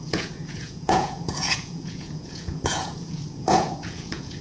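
Fork clinking and scraping against a stainless steel mixing bowl while breaking up flaked pink salmon: about half a dozen irregular clinks.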